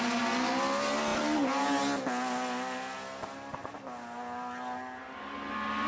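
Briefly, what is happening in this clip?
Honda Civic race car's four-cylinder engine pulling hard at high revs. Its pitch climbs steadily and drops sharply at each gear change, several times over.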